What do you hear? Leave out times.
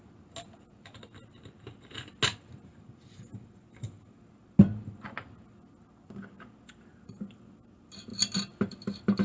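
Light clicks, ticks and scraping of small metal parts being handled.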